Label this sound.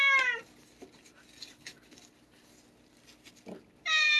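cat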